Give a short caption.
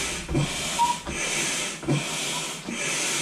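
Manual air pump inflating an inflatable swim ring.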